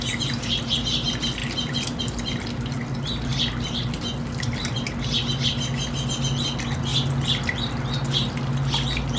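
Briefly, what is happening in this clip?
Small birds chirping in repeated bouts over the splash and drip of a small tabletop fountain's bubbling jet, with a steady low hum underneath.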